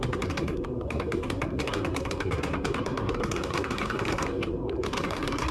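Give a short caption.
Fast typing on a full-size computer keyboard: rapid key clicks in quick runs with brief pauses, over a steady low rumble.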